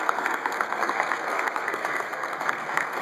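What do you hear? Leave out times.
A congregation applauding.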